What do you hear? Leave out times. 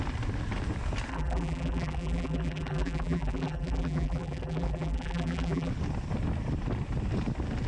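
Wind rushing over the camera microphone together with the rumble and rattle of a mountain bike rolling fast down a rough dirt trail, with constant small knocks from the bike bouncing over roots and ruts.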